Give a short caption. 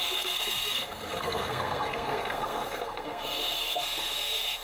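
Scuba diver breathing through a regulator underwater.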